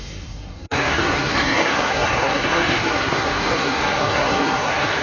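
Handheld hair dryer blowing close by: a loud, steady rush of air that cuts in abruptly about half a second in, during a blow-dry with a round brush.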